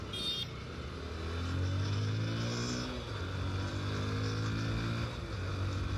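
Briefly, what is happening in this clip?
Two short, loud vehicle horn beeps.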